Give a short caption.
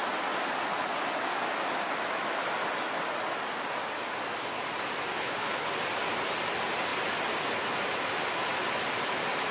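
Small waterfall and cascade rushing over rock into a pool: a steady, full hiss of falling and churning water.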